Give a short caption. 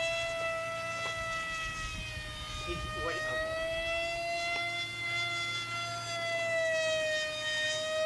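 Motor and propeller of a radio-controlled flying-wing model plane in flight.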